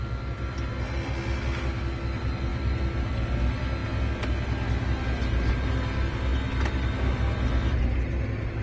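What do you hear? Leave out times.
John Deere 8330 tractor's six-cylinder diesel engine running steadily as the tractor drives in gear, heard from inside the cab. It is being test-driven after a transmission calibration.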